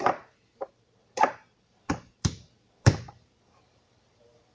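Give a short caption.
A quick series of about seven sharp knocks and taps as cups are set down and moved about on a tabletop.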